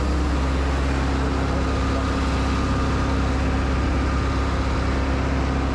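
Steady engine and traffic noise as a motorcycle creeps between queued trucks, their diesel engines running close alongside, with a steady low hum that holds through most of it.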